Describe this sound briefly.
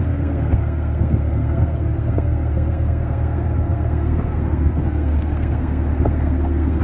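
Kato tracked excavator's diesel engine running steadily under working load.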